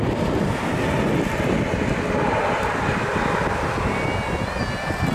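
Airbus A321neo's CFM LEAP-1A turbofan engines running steadily as the airliner rolls out on the runway after touchdown, with wind noise on the microphone.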